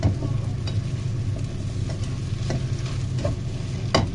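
Rice vermicelli and vegetables being stir-fried in a nonstick wok, sizzling lightly while a slotted spatula scrapes and tosses them, over a steady low hum. A sharp clack comes near the end.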